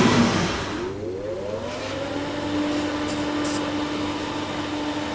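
Fan motor of an AEG heat pump tumble dryer, run in test mode, starting up and running normally. A rushing noise fades within the first second. The fan then spins up with a rising whine about a second in and settles by about two and a half seconds into a steady hum.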